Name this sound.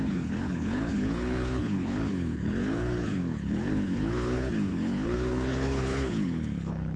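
ATV engine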